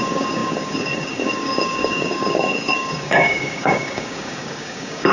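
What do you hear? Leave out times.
A brandy snifter clinks and knocks on a wooden board as it is swirled over an olive.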